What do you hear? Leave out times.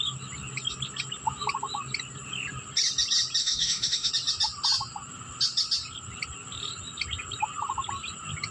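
Outdoor bird-and-insect ambience: a steady high-pitched insect drone under scattered bird chirps.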